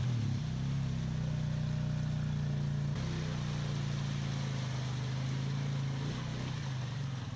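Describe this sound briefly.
ATV engine revving hard under load as the quad churns through a deep mud hole, bogged down, its pitch rising and falling with the throttle.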